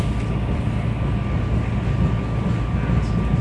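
Steady rumble of a SEPTA Regional Rail electric commuter train as it runs along the track, heard from inside the passenger car, with a faint steady high whine.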